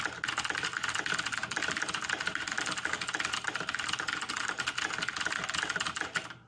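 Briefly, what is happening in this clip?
Very fast typing on a backlit computer keyboard: a dense, unbroken clatter of keystrokes at about 150 words per minute, with a few brief pauses.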